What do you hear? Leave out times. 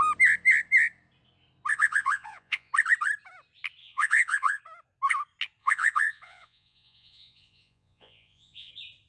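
White-rumped shama, a young bird just out of its spotted juvenile plumage, singing in loud bursts of rapid, sharp repeated notes, with quieter scattered twittering in between.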